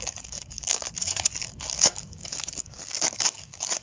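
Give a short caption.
Packing tape being torn and peeled off a foam-wrapped parcel by hand, with the crackling and crinkling of the foam wrap being pulled apart.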